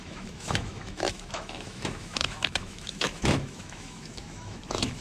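Filleting knife slicing a fish on a stainless steel bench, cutting along the backbone and through the rib bones in a series of about seven short, sharp strokes.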